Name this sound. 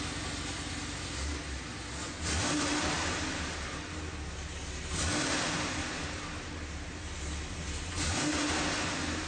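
car engine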